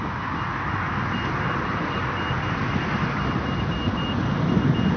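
Boeing 787-10's jet engines spooling up for the take-off roll: a steady rumble slowly growing louder, with a faint high whine that comes and goes.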